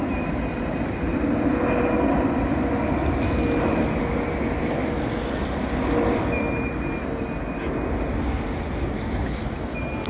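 Jet airliner on approach with its landing gear down, its engines giving a steady rumble with a thin whine running through it.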